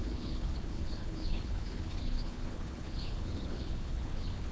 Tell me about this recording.
Standing on the cementery at the LEglise Sainte-Croix church. The sound of the 6pm bells on a warm and mellow windy summer evening. Lieler, Kirche, Glocken, Auf einem Friedhof bei der Kirche Hl.-Kreuz. Das Geräusch der 6-Uhr-Glocken an einem warmen und milden Sommerabend. Lieler, église, cloches, Dans le cimetière de l’église Sainte-Croix. Le carillon de 18h00, un doux soir d’été chaud mais venteux. Project - Klangraum Our - topographic field recordings, sound objects and social ambiences